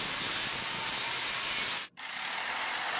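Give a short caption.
Several power tools cutting and boring wood in turn, in short clips: a miter saw's blade running through a board, an electric jigsaw cutting a plank, and a Makute electric drill in a drill stand boring into a wooden block.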